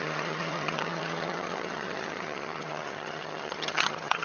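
Street traffic: a car's engine hums at a steady pitch and slowly fades. A few light metallic clicks and jingles come near the end.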